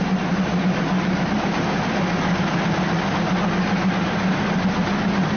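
Diesel train idling at the platform: a steady engine hum over constant mechanical noise.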